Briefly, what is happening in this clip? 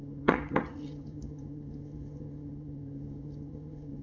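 Wooden spoon knocking and scraping against a ceramic bowl and plate while mashing and spreading sweet potato, with scattered sharp clinks.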